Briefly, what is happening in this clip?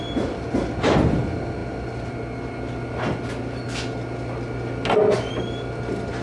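Clear plastic enclosure panels of a bench test cell being handled and set in place: a string of irregular clicks and knocks.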